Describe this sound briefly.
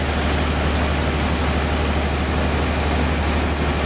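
Large log band saw running steadily while it rips a big log into a wide slab: a continuous loud machine noise with a strong low hum underneath.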